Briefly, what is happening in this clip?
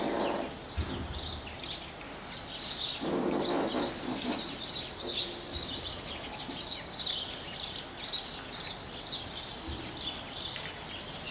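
A flock of house sparrows and other small birds chirping constantly, many short high chirps overlapping.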